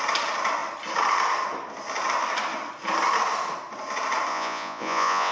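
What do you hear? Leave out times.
A home-gym low-row cable and weight stack working through glute kickback reps.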